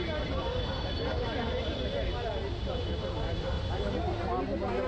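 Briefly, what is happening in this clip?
Busy street ambience: several indistinct voices talking over a steady low rumble of traffic.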